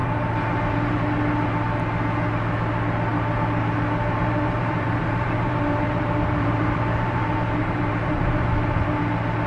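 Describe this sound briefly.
Steady drone of a ship's engines and machinery: a constant low hum with a couple of steady higher tones over it.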